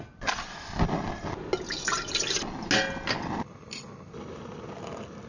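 Clatter of camp coffee-making: a metal pot stand being set onto a camping stove and a metal spoon clinking against plastic cups, a series of sharp knocks and clinks, some ringing briefly, that thin out to a quieter stretch after about three and a half seconds.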